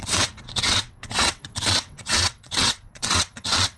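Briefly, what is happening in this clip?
Small zip gun running in the bolts of a beadlock ring.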